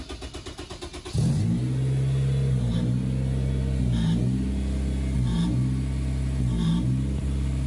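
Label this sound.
car engine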